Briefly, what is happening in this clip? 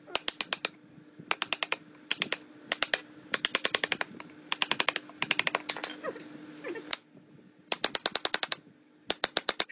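A chisel being struck into a wooden beam, chopping out a joint.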